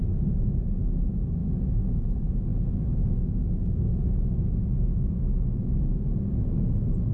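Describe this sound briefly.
Steady low rumble of a car's engine and tyres on the road surface while driving, heard from inside the cabin.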